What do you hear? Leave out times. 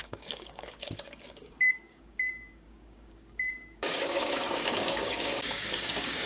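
Tap water running onto berries in a plastic salad-spinner basket.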